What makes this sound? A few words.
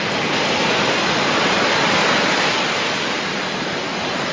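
ambient noise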